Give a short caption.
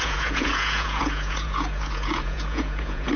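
Crushed ice crunching as it is scooped with a metal spoon and chewed, a long run of short crisp crunches at irregular spacing, coming in clusters, over a faint steady low hum.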